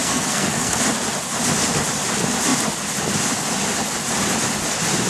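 Steady hissing rush of a dog sled running over snow: the runners and the huskies' paws crunching along the snow surface.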